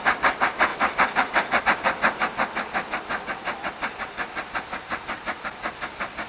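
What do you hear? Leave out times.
Steam locomotive exhaust.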